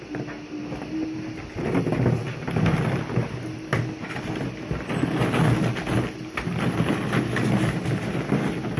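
Plastic ball-pit balls rattling, clattering and knocking against each other and a plastic wading pool as puppies and a dog push through them, a dense jostling noise that builds about two seconds in.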